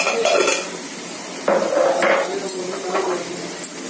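Steel spoon and metal dishes clinking and scraping, with a cluster of clinks in the first second and a clatter around two seconds in, over chopped onions sizzling lightly in oil in a stainless-steel pan.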